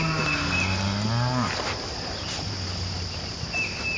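A heifer moos once, a call of nearly two seconds that rises in pitch at its end.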